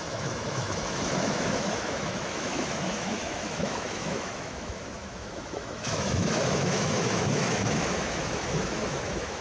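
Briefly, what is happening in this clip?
Small waves breaking and washing up a sandy beach.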